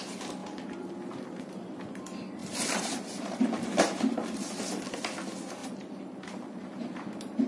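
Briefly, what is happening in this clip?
Dry, crumbly cow-manure compost being poured from its bag and sprinkled by hand into a plastic bucket of dry soil: a soft rustle and patter of falling crumbs.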